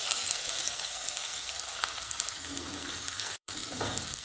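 Chopped onions sizzling as they fry in hot mustard oil with cumin seeds, a steady hiss. The sound cuts out for an instant about three and a half seconds in.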